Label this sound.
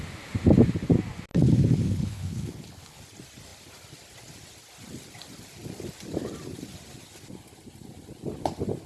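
voices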